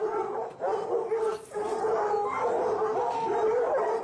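A large pack of hounds, crowded together and excited at feeding time, baying and yelping at once in a continuous overlapping chorus of many voices.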